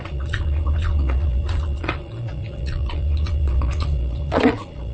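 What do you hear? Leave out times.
Eating by hand: fingers working through rice and food on a paper plate.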